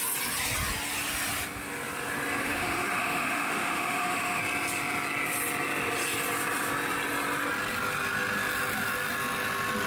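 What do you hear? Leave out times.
High-pressure water jet from a 3 HP induction-motor pressure washer hissing and spattering against a motorcycle.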